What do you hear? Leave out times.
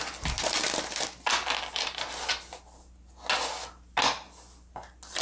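Tarot cards being shuffled by hand.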